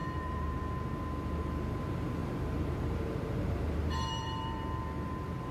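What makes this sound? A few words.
bell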